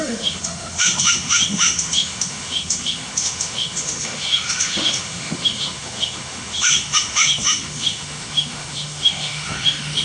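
Birds calling: a short high chip repeating about twice a second, and twice a quick run of four or five harsh squawks, about half a second in and again about six and a half seconds in.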